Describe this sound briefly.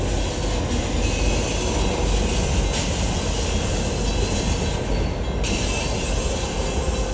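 Freight cars of a manifest train rolling past: a steady rumble of wheels on rail with faint, thin squealing tones.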